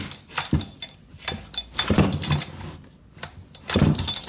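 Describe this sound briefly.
Jonsered 625 two-stroke chainsaw being pull-started.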